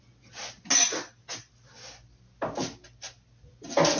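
Hand tools and hardware clinking against a steel electrical box while a bonding screw is fitted: a string of short, irregular metallic clicks and clatters, loudest about a second in and again near the end.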